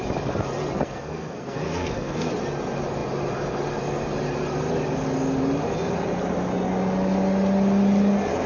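Lifted Toyota 4Runner's engine running as it drives through sand, the engine note climbing steadily from about three and a half seconds in, loudest near the end, then dropping off.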